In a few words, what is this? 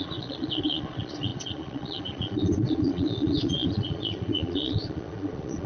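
bird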